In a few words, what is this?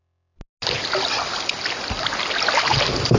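kayak paddle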